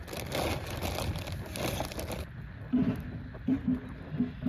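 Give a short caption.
Geese honking.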